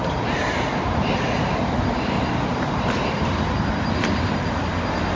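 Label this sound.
traffic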